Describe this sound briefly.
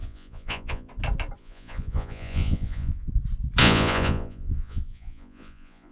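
Hand-tool and metal clanks and knocks while working on a tractor's fan drive.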